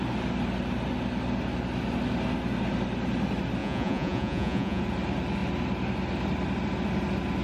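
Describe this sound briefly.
Atlas Copco ROC F9CR crawler drill rig's Caterpillar C9 diesel engine running steadily and driving the hydraulics as the drill boom is swung, with steady whining tones over the engine noise.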